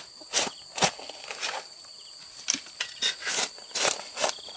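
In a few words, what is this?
rooster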